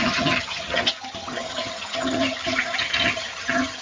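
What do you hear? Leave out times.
1984 Crane Radcliffe toilet flushing with its tank lid off: water rushing out of the tank and down through the bowl.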